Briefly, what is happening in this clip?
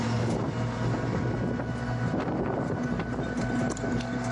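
Auto-rickshaw running along the road, heard from inside its open passenger compartment: a steady engine hum under road noise, with wind buffeting the microphone.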